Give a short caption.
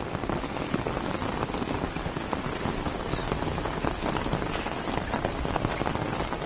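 Heavy rain falling steadily: a dense, even hiss of drops on roofs, leaves and the wet ground.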